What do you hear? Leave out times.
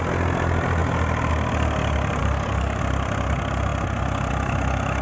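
A Fiat 480 tractor's three-cylinder diesel engine runs steadily under load, driving a wheat thresher through its PTO.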